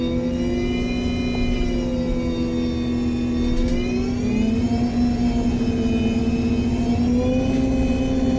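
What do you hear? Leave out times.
Drivetrain of an articulated MAN Lion's City G NG313 CNG bus with a Voith automatic gearbox, heard from inside the bus while driving: a loud Voith whine whose pitch rises and falls several times with the bus's speed, over a steady low hum.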